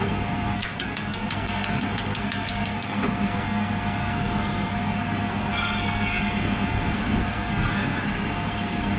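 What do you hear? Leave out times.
Desktop welding machine humming steadily with its cooling fan running.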